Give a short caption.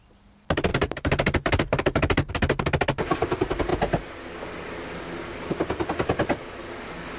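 Bench chisel being struck to chop out the waste between dovetails in hard wenge: a run of rapid knocks.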